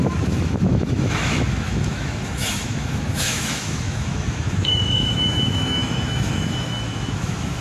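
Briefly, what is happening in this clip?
City street sound: a steady low traffic rumble with people's voices in the background.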